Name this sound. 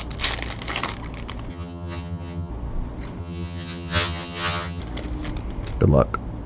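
card pack wrapper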